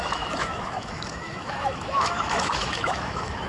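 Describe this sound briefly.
Sea water sloshing and lapping around a camera held right at the surface, with a few small splashes.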